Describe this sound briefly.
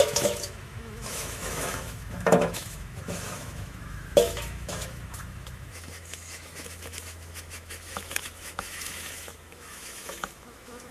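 Sharp clinks and clatters of dried salt fish pieces and a knife against a steel bowl, loudest at a few separate knocks.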